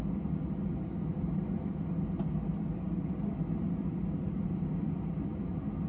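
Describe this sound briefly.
Steady low rumble inside an airliner cabin as the jet taxis after landing, with its engines running. A few faint clicks and rattles come through here and there.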